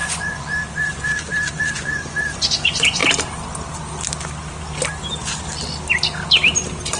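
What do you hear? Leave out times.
Wild birds chirping and calling.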